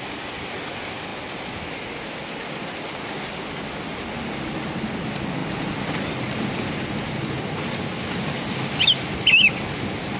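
Heavy thunderstorm rain pouring down steadily, with a low rumble growing from about halfway. Two short high chirps come near the end.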